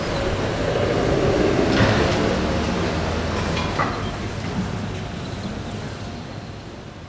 Plateia Neou Frouriou, Corfu, Greece - New Fortress Square - Πλατεία Νέου Φρουρίου
People are talking. The sound of a vacuum cleaner coming from a nearby bar. The square is situated next to Xenofontos street.